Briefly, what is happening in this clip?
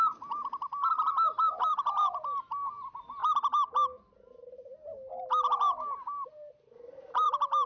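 Zebra dove (local Javanese perkutut) singing.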